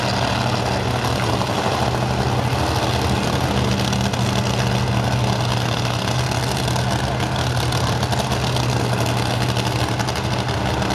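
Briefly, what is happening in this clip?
Drag racing funny car's engine idling with a steady low note, no revving.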